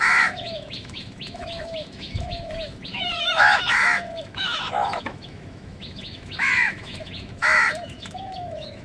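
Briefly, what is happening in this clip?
House crows cawing: about a dozen harsh calls, some in quick pairs.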